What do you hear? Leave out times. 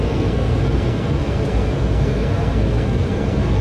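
Car interior noise while driving: a steady low rumble of engine and road noise inside the cabin.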